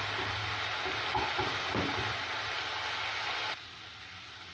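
Onion, capsicum and tomato masala sizzling in a nonstick kadai as a wooden spatula stirs it, with two light knocks of the spatula against the pan. The sizzle drops sharply near the end.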